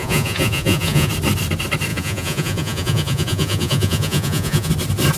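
A crayon rubbing on paper in quick, even back-and-forth strokes as an area is coloured in; faint.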